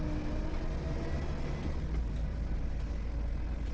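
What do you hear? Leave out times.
Interior sound of a Volvo B7RLE bus, its rear-mounted six-cylinder diesel engine giving a deep steady drone while the bus drives.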